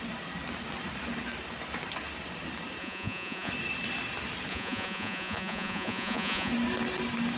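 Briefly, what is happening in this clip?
Loaded flat wagons of a freight train rolling past, with a steady rumble and occasional clicks from the wheels on the rails.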